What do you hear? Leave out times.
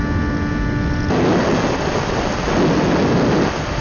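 Electric motor and pusher propeller of a Quanum Observer FPV plane droning at a steady pitch, heard from the onboard camera, with wind rushing over the airframe.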